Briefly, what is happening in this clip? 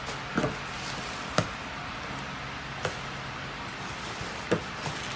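Tissue paper and shredded paper filler rustling and crinkling as a cardboard gift box is unpacked by hand, with scattered light knocks and taps.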